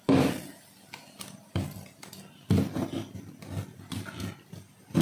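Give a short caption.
Handling noise from a phone camera being moved against clothing: about five short thumps and rustles, irregularly spaced.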